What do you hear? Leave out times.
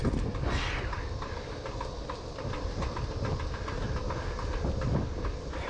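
Single-speed bicycle's freewheel clicking continuously as the bike rolls along, over wind rush on the microphone. The freewheel is one that the rider says sounds bad.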